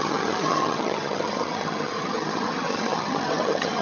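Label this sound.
fan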